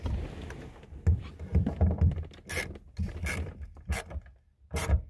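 A screwdriver working at a car's rear-view mirror mount on the windshield: a string of short, irregular clicks and knocks.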